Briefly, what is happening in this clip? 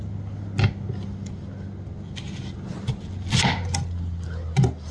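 A chef's knife trimming an onion on a plastic cutting board and its papery skin being torn and peeled off, in scattered cuts and scrapes.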